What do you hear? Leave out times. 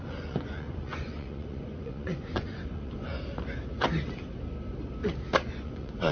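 Burpees on gravelly pavement.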